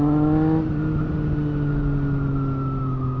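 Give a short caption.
Motorcycle engine under way.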